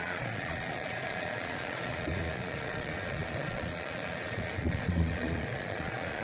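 1992 Okuma LB-25 CNC lathe running, spindle turning the workpiece while the turret tool cuts under coolant spray: a steady machine noise, with a few low thumps about four and a half seconds in.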